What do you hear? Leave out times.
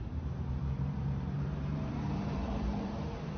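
Road traffic: a car passing by.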